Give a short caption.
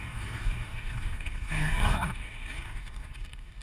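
Mountain bike rolling down a gravel road, heard from a GoPro on the rider: tyre noise on gravel and wind on the microphone.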